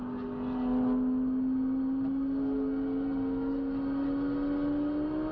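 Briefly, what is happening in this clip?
Car engine accelerating, its pitch climbing steadily through one gear.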